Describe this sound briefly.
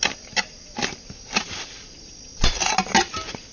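Metal hoe blade chopping into weedy soil: a series of short, irregular chops and scrapes.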